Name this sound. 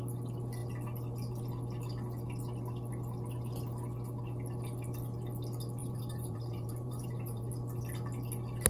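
aquarium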